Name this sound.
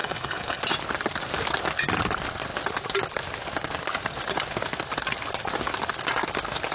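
rain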